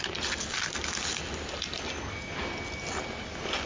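Paper wrapper and thin plastic bag crinkling as they are handled, a quick run of rustles in the first second and a half, then a few single crinkles.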